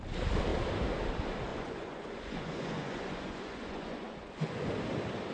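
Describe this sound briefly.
Choppy waves splashing around a sea kayak as it is paddled through open water, with wind on the microphone.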